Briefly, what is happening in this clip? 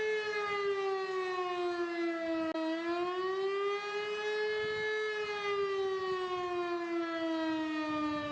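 E57 electric motor siren sounding a test alarm.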